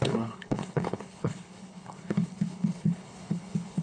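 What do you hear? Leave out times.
Irregular sharp taps and knocks over a low steady hum.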